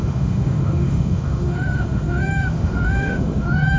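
A baby monkey calling: four short arched cries, each rising then falling in pitch, about three-quarters of a second apart, starting a couple of seconds in, over a steady low background noise. These are the calls of a baby looking for its lost companion.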